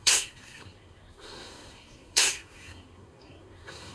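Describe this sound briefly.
Genesis Power Doser, a gas-pressure push-button dose gun, cycling as it dispenses repeated doses into a measuring cylinder for calibration.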